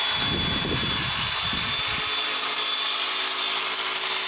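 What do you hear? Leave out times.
Electric sheep-shearing clippers running steadily while shearing, with a steady high whine.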